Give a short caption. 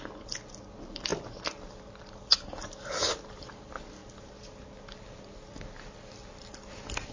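Close-miked eating of braised meat on the bone: wet biting, tearing and chewing, with many irregular sharp smacks and clicks. A few of them are louder.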